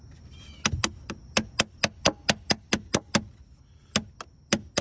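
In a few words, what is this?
hammer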